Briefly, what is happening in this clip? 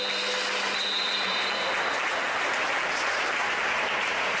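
Spectators in the stands applauding, a steady patter of clapping.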